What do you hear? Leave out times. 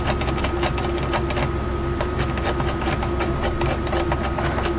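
Block plane shaving a glued-in wood patch flush with the door's edge: quick, repeated scraping strokes of the blade across the wood, over a steady background hum.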